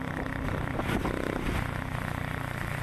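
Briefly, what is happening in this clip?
A motorcycle engine running steadily while riding through city traffic, with the rumble of surrounding traffic and road noise.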